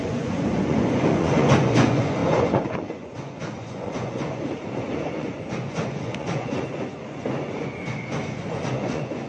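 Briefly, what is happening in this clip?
Electric commuter train passing at close range over a bridge.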